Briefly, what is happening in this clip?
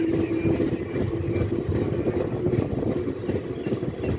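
Train ride heard from on board an LHB passenger coach: steady wheel-on-rail rumble with fast clickety-clack as the train picks up speed out of a station.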